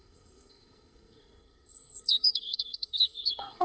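A bird chirping: a quick run of high, thin notes that steps down in pitch, about halfway through, after a quiet start.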